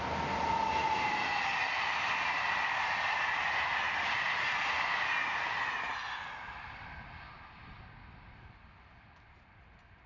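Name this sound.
train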